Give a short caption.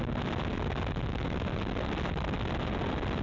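Motorcycle on the move: loud wind rush over the microphone mixed with the engine running.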